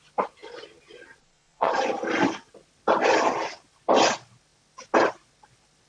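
Sliced mushrooms being added to a hot pot of sautéing onions and garlic and moved about: about five short noisy bursts, each starting suddenly, with the loudest two near the end.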